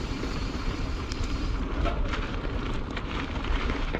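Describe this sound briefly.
Canyon Strive enduro mountain bike descending a dirt trail: the tyres roll and crunch over dirt and rock, and the bike rattles, giving a steady rumbling noise with scattered small clicks.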